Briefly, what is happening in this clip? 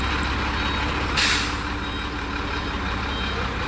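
Heavy truck's diesel engine idling, with a reversing alarm beeping over it at a steady rate.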